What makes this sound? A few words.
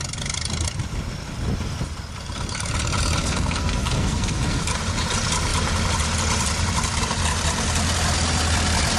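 tractor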